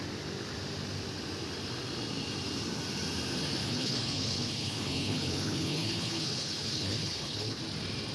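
Motorcycle engines running as the bikes ride through floodwater on a street, under a steady high hiss of splashing water.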